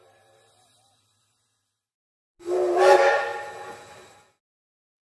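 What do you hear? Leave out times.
Steam locomotive whistle blowing: two quick toots.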